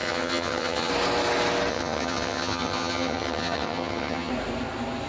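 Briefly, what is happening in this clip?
ADAC rescue helicopter flying away after take-off, its rotor and turbine noise fading steadily.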